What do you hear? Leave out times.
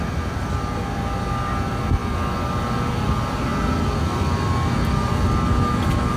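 Bombardier ALP-46A electric locomotive running beside the platform: a steady hum of its cooling blowers with several thin, steady whining tones over a low rumble, slowly growing louder.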